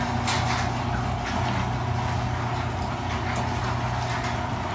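Chamberlain half-horsepower chain-drive garage door opener running, its motor humming steadily as it raises the garage door, with a few clicks from the chain and door. The run cuts off near the end.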